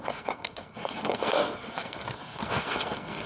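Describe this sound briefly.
Handling noise: a run of light clicks and knocks with rustling as the cardboard gun box and its foam lining are moved about.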